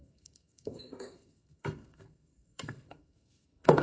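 A stopped STIHL MS 180 chainsaw being handled on a workbench: a few separate knocks and clunks of its plastic housing against the bench, about a second apart, with a louder clunk near the end.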